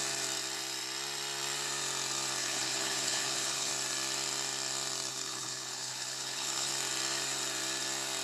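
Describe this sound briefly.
Small petrol motor tiller (motocultivador) running steadily while its tines dig the soil to form a basin around a tree trunk.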